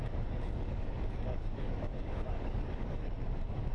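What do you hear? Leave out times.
Airbus A380 flight-deck noise in flight: a loud, steady low rumble of airflow and engines.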